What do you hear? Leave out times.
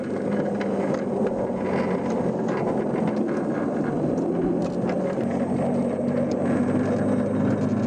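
Scratchbuilt 5-inch gauge Whitcomb ride-on locomotive running along the track.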